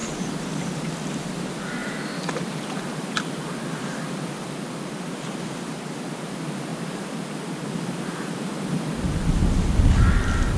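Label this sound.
wind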